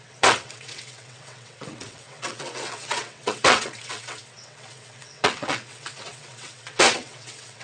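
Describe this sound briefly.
Empty concrete paver molds being taken off a stack and set down one by one on a plywood table.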